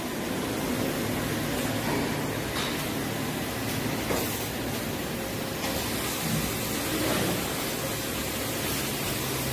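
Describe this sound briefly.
Steady hiss and hum of a large injection-moulding machine and its takeout robot running, with a faint steady tone and a few brief clicks.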